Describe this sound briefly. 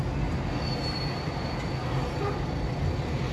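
Steady drone of a car's engine and road noise heard from inside the cabin while driving in city traffic, with a few brief car horn toots from surrounding traffic.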